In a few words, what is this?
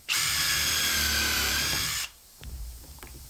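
drill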